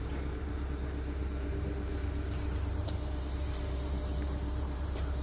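Diesel engine of a Tadano ATF 100G-4 all-terrain crane running steadily while the crane holds a catamaran suspended on its hook: a low drone with a steady hum, and a few faint ticks.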